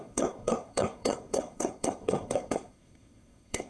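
Hammer striking a 5/8-inch socket to drive a needle bearing out of a Willys MB steering bell crank: a quick run of sharp metallic taps, about three to four a second, that stops about three seconds in, then one more tap near the end.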